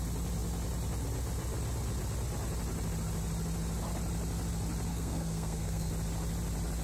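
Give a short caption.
Heavy diesel engine idling steadily, with a low hum that comes and goes several times.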